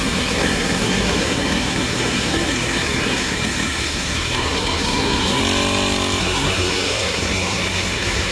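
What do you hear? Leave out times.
Small four-stroke engine of a power sprayer running steadily under raised throttle.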